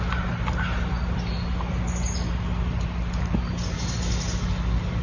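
Short, high bird chirps, a few at a time, over a steady low hum, with a few faint clicks.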